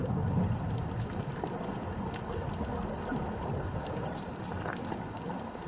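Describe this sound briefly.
Underwater ambience picked up by a GoPro in its waterproof housing on the reef: a steady low rumble with many scattered sharp clicks and crackles throughout.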